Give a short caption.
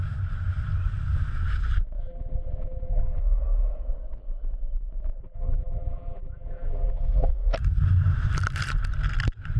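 Wind buffeting the microphone of a pole-mounted action camera while skiing downhill, with skis hissing and scraping over the snow.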